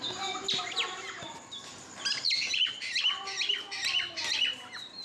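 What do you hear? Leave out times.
Several cockatiels chirping and whistling together in short, quickly rising and falling notes.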